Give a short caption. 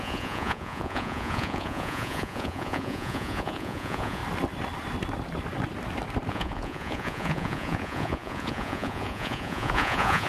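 Heavy wind noise on the microphone from a vehicle moving at speed along a highway, with road and traffic noise underneath.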